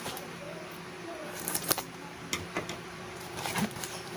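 Packaging being handled and opened by hand: rustling and crinkling, with a few sharp crackles about two seconds in and again near the end.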